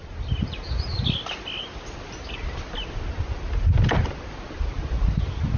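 Garden ambience: faint bird chirps, a low rumble, and a single sharp click about four seconds in.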